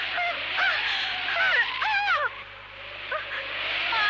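High-pitched voices calling out in short, sharply rising and falling cries, over steady tape hiss. The cries pause briefly a little past halfway through.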